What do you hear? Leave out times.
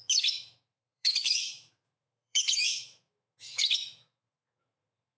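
Lovebird calls: a series of short, shrill, separate chirps with silent gaps between them.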